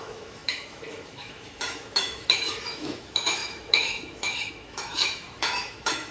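Spoon clinking and scraping against a bowl while eating: light, sharp clinks about two a second, starting about a second in.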